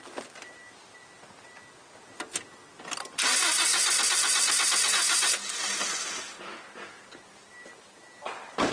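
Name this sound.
car engine cranking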